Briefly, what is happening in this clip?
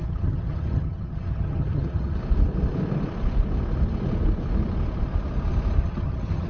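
Strong wind buffeting the microphone: a loud, uneven low rumble that rises and falls with the gusts.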